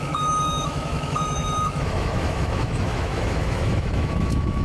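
Truck backup alarm on a Chevy Kodiak 4500 beeping twice, about once a second, then stopping about two seconds in as the truck stops reversing. Under it the truck's 6.6 Duramax diesel runs with a steady low rumble.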